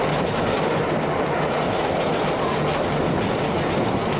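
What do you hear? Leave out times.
Heritage train on Roslagsbanan's narrow-gauge electric line running steadily, heard from on board: a continuous rumble and rattle of the wheels on the rails, with occasional clicks from the track.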